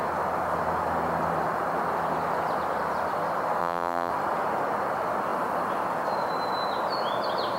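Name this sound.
bird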